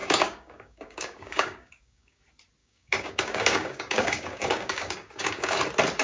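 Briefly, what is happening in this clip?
Rapid clicking and clattering of plastic makeup containers being rummaged through and handled.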